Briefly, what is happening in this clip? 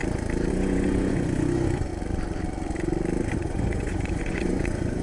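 Suzuki DR200 dual-sport motorcycle's single-cylinder four-stroke engine running as it is ridden, the revs rising and falling over and over with throttle and gear changes.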